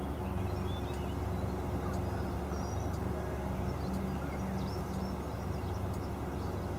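Steady low mechanical hum, like a distant motor, with faint high bird chirps and a few light ticks above it.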